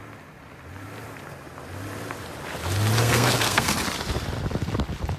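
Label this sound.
SUV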